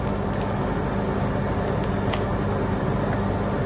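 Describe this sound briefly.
Pot of chicken soup boiling on the stove: a steady bubbling.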